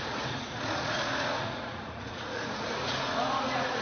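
A bungee trampoline in use: the mat thumps twice, about two seconds apart, as the jumper lands and rebounds. Under it runs a steady low hum with echoing hall noise, and a voice is heard briefly near the end.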